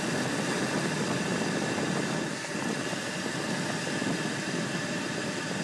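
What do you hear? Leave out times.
Steady rush of air over a glider's canopy in flight, heard from inside the cockpit, with faint steady whistling tones.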